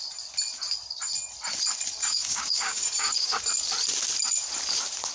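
An Airedale terrier search dog working through forest undergrowth: irregular rustling of leaf litter and brush under its and the handler's steps, with the dog's breathing, and a sharp snap near the end.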